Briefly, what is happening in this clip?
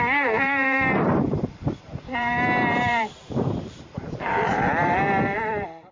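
A kneeling dromedary camel calling: five loud, drawn-out moaning calls that waver in pitch, with short pauses between them.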